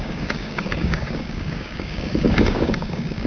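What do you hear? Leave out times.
Mountain bike rolling downhill on a dirt singletrack: continuous rumble of tyres and air on the microphone, with frequent rattles and knocks from the bike jolting over roots and bumps.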